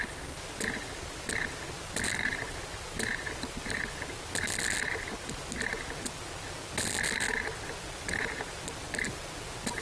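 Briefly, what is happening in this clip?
A small model-airplane engine being started: a run of separate clicks and knocks as it is worked by hand.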